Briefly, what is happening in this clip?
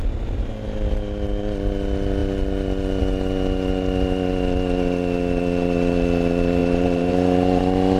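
Motorcycle engine running while riding, with wind noise on the microphone.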